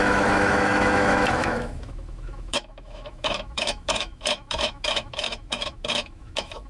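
A small metal lathe runs steadily while a twist drill bores a brass fitting, then stops about one and a half seconds in. A quick series of light metallic clicks follows, about four a second, as a small brass fitting is turned by hand on a brass tank lid.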